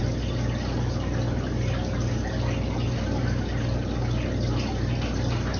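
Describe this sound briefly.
Steady background hiss with a low electrical hum underneath and no distinct events.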